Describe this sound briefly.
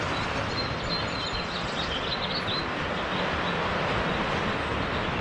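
Steady outdoor hiss of wind and distant surf.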